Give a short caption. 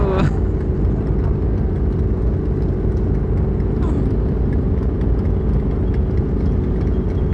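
A motorcycle engine running under way, its pitch easing down slightly.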